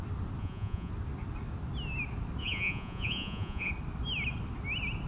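Steady low rumble of road noise from a moving vehicle, with a small songbird singing a run of short, quick, sliding whistled notes starting about a second in.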